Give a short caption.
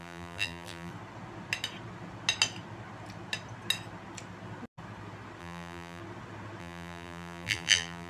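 Metal cutlery clinking against ceramic bowls and plates: a scatter of short, sharp clinks with a brief ring.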